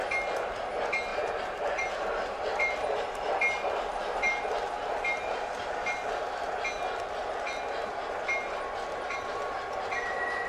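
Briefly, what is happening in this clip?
MTH O scale model trains running on the layout track: a steady rumble of motors and wheels.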